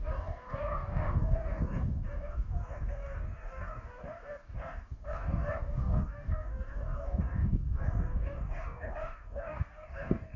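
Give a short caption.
A pack of rabbit hounds baying and bawling on a running rabbit, several voices overlapping.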